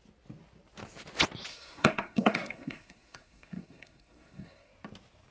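Scattered soft taps, clicks and rustles of handling, coming at irregular moments with quiet spells between.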